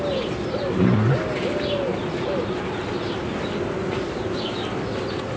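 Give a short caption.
Honeybees buzzing around an open hive as a frame is lifted out: a steady hum whose pitch rises and falls as bees fly close, with small birds chirping faintly.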